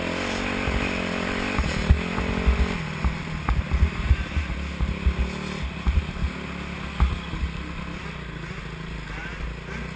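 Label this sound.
motorcycle engine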